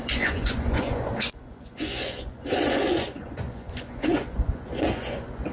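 A mouthful of instant ramyeon noodles slurped noisily about halfway through. Before it, a few light clicks of metal chopsticks against a glass bowl.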